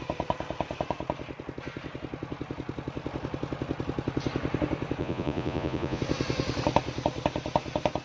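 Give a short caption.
Engine-driven circular sawmill (mesin serkel) running under load as its blade rips a waru log into battens.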